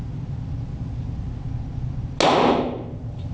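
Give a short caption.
A single .22 Walther GSP pistol shot heard from down by the target.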